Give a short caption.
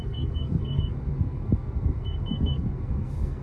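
Steady low road and engine rumble inside the cabin of a moving 2024 Toyota Yaris Cross, with runs of short high-pitched beeps.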